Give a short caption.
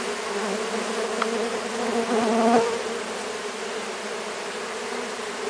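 Swarm of Melipona stingless bees buzzing steadily as they crawl and fly around a hand being fed sugar syrup.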